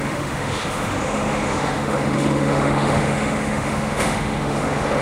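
Police helicopter droning in the distance overhead, a steady hum with a low, even tone that comes in about a second in.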